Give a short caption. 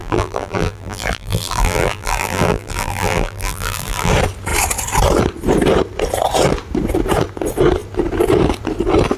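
Close-up biting and chewing of soft, powdery frozen shaved ice.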